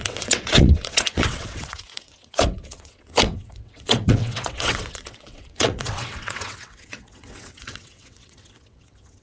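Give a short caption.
Glossy slime being pressed, poked, stretched and squeezed by hand: clusters of sticky crackles and pops as trapped air bursts, with a couple of short quiet pauses.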